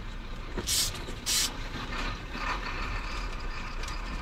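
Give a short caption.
Chenglong heavy truck's diesel engine and tyres running at road speed, a steady low rumble heard inside the cab.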